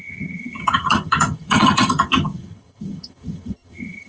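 Typing on a computer keyboard: a quick run of keystrokes starting about a second in and lasting about a second and a half.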